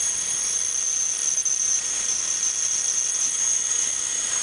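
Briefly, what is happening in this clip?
Bandsaw running and resawing a block of mahogany into thin veneer, the blade cutting steadily along the grain with a steady high whine.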